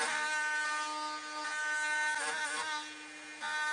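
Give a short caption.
Compact router running with a steady whine while its bit cuts a shallow strap slot across pine floor planks through a jig.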